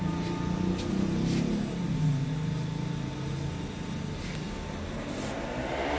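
Low rumble of a motor vehicle's engine, rising and falling in level, with a faint steady high hum underneath; near the end the engine grows louder and its pitch starts to climb.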